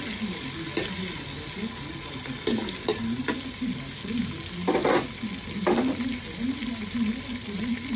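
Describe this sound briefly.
Chopped tomatoes frying in hot oil with onions and green chillies in a metal pot, sizzling while a metal spoon stirs them, scraping and knocking against the pot.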